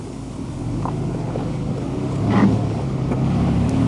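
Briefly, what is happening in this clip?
Four-wheel-drive vehicle's engine working on a steep dirt track, heard from inside the cabin, its pitch rising and falling with the throttle.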